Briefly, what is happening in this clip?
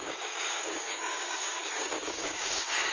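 Compressed air hissing hard from an air-compressor blow gun as it blasts dust out of the ATV's open CVT clutch housing, pulleys and drive belt.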